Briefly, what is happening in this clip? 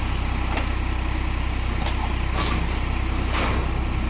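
Eicher 551 tractor's diesel engine running steadily while it drives a backhoe attachment digging soil and concrete slabs, with a few short knocks scattered through.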